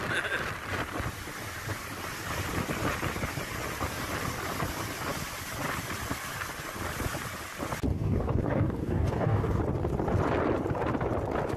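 Rough storm surf breaking over shoreline rocks, heard through wind noise on the microphone. About seven and a half seconds in, the sound turns into strong wind buffeting the microphone with a heavy low rumble.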